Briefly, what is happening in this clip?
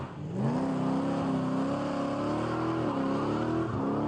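V8 muscle car doing a burnout: the engine is held at high revs, its pitch rising and falling as the throttle is worked, over a steady hiss of spinning, smoking tyres.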